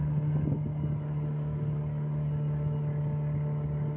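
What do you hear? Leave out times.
Engine of a canopied tourist boat running steadily under way.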